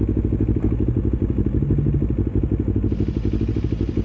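Kawasaki Ninja 250R's parallel-twin engine running steadily through new aftermarket headers and exhaust, a fast, even pulsing with no big change in revs.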